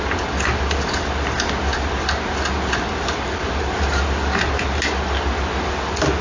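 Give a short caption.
Scattered light clicks and taps of a screwdriver, small screws and plastic parts being handled while taking apart a handheld multimeter.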